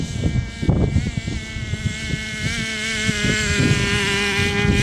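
Radio-controlled car's motor running with a buzzing whine that wavers in pitch. It grows louder as the car approaches, and the pitch falls sharply near the end. Low wind thumps on the microphone run underneath.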